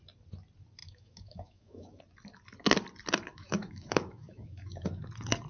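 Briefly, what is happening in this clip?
Belgian Shepherd (Groenendael) dog eating wet raw meat and egg: chewing.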